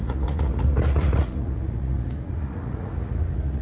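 BMW M5 F90's twin-turbo V8, fitted with catless downpipes and aftermarket intakes, heard from inside the cabin while driving, a steady low engine drone. A few quick clicks come early, then a brief louder rush of noise about a second in.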